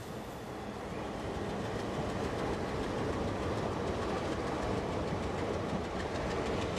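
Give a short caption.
A WDM-3A diesel-electric locomotive working uphill under load passes close by, its engine running loudly.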